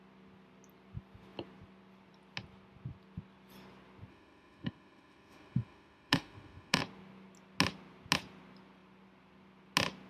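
About a dozen irregular sharp clicks and knocks close to the microphone, the loudest bunched from about five and a half to eight and a half seconds in and one near the end, over a faint steady electrical hum.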